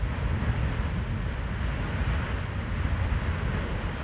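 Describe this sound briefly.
Steady, deep roar from Kilauea's summit lava lake as gas bubbles up through spattering lava, mixed with wind buffeting the microphone.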